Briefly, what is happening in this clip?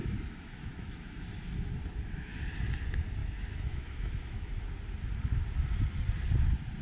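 Wind buffeting the camera microphone in an uneven low rumble.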